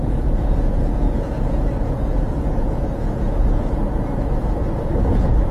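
Car cabin noise: a steady low rumble of engine and road, heard from inside the cabin, with a brief louder swell near the end.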